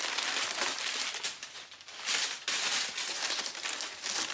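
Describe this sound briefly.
Crumpled brown kraft packing paper rustling and crinkling as it is pulled out of a cardboard shipping box.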